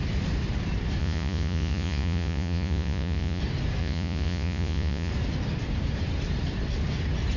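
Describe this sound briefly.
Steady, even low rumble of a ferry under way, with no distinct tones or events.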